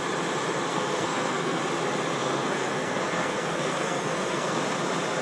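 Gleaner combine running as it unloads wheat through its unloading auger into a grain truck: a steady, even machine noise with no breaks.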